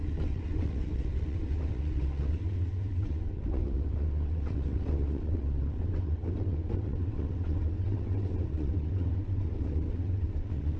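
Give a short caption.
Diesel locomotive running along the track: wheels clacking over rail joints over a steady low engine drone.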